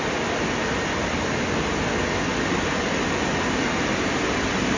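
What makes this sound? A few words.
car wash blower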